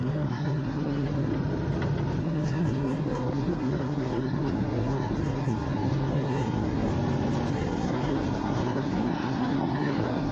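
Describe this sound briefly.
Volvo EC210B hydraulic excavator's diesel engine running steadily under load while it digs, its note rising and falling as the arm and bucket work.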